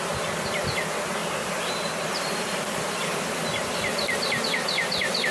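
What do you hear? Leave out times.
Honey bees humming faintly and steadily around an open hive.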